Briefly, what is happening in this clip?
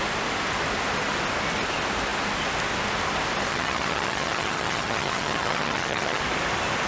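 Steady rain falling, a constant hiss.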